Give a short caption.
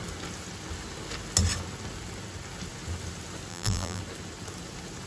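Pieces of Arabic flatbread (khubz) frying in hot oil in a pan, giving a steady sizzle. A handful of short knocks come from the metal slotted spatula stirring them against the pan.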